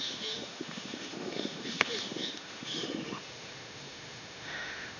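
A wooden spatula stirring and scraping a crab fry in a cooking pot, with one sharp knock about two seconds in. Birds call in the background.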